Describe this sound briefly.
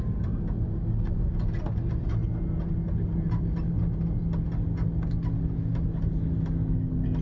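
Cabin noise of an Airbus A340-300 taxiing: a steady low hum from its CFM56 engines at idle.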